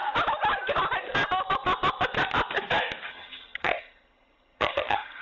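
Young women laughing and making wordless vocal noises over a rapid flurry of knocks and thumps. The sound drops away for nearly a second near the end, then comes back.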